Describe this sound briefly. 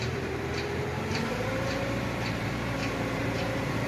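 The engine of a small truck-mounted hydraulic crane revs up to drive the crane while it hoists a truck engine on a chain.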